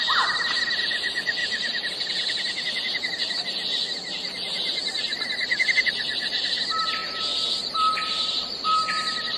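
Birds singing: fast trills and a few short falling calls, then short, steady whistled notes repeated from about seven seconds in, over a steady high-pitched chirring.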